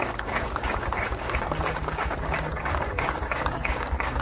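Crowd applauding, with one pair of hands clapping close by.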